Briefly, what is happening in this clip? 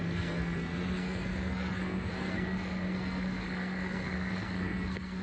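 Yamaha WaveRunner jet ski engine running steadily at speed, a loud drone over the rush of water.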